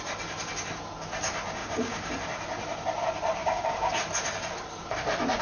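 Pastel pencil scratching across light grey Pastelmat card in short, uneven strokes, a little louder about four seconds in.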